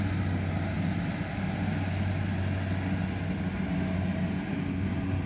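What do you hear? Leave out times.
Kubota DC-70 Plus rice combine harvester running steadily while harvesting: its diesel engine hums under the clatter and whirr of the cutting and threshing machinery.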